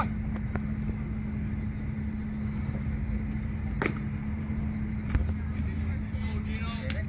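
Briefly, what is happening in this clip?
Outdoor ballfield ambience with a steady low hum, broken by a few sharp pops.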